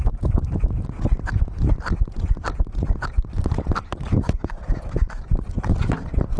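Handling noise from a camera worn on a walking cat: a fast, uneven run of knocks and thuds as each step jolts the mount, with scuffing against the cat's fur.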